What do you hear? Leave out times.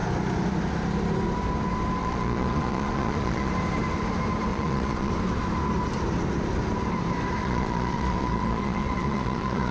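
Indoor go-kart engine running hard at racing speed, heard from the kart's own seat, its pitch rising and falling as the driver lifts and accelerates through the corners.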